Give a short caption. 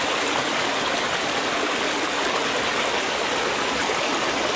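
Steady rush of cascading creek water running over rocks, an even splashing hiss with no break.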